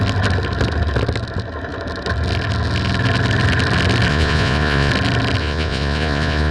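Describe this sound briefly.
Off-road motorcycle engine running under throttle, heard up close from the bike.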